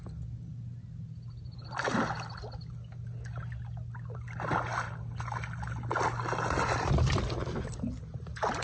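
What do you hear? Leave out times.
A hooked redfish thrashing at the surface as it is fought toward the boat, splashing the water in several irregular bursts.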